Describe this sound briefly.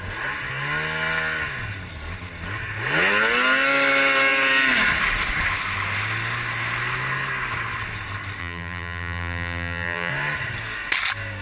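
Ski-Doo MX Z 600 snowmobile's two-stroke twin revving up and easing off again and again.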